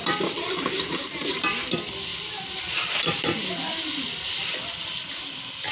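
Onion and tomato masala sizzling in hot oil in a metal pot, stirred with a metal spoon that clinks sharply against the pot several times.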